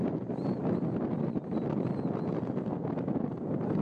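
Steady rushing wind and road noise from a car driving at speed, with wind buffeting the microphone. A few faint, short, high chirping tones come and go in the first half.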